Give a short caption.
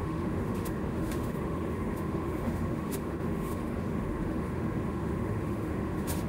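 Knit fabric being handled and pinned by hand: soft rustling with a scattering of small sharp clicks from the pins, about eight in all, over a steady low hum.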